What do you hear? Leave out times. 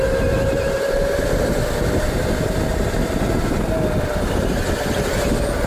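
Electric go-kart motor whining, its pitch rising and falling again and again as the kart speeds up and slows through the corners, over a steady low rumble of the kart on the track.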